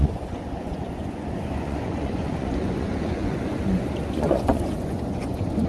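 Wind rumbling on the microphone over water moving around a small open fishing boat at sea, steady and without any engine note. It is louder for the first half-second or so.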